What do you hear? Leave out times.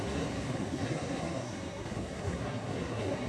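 LNER Azuma high-speed train running into the platform and past at close range, growing steadily louder.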